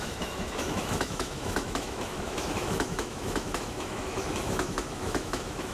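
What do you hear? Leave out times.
Electric commuter trains, among them an ex-JR 205 series set, running past close by, with dense clattering of wheels over rail joints.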